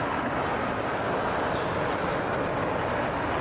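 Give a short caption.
Street traffic with a Lisbon four-wheel electric tram rolling across a cobbled square, heard as a steady rumble and hiss.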